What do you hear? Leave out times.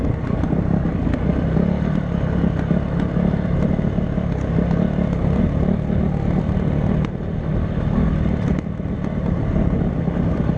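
Honda CRF250 dirt bike's single-cylinder four-stroke engine running under load.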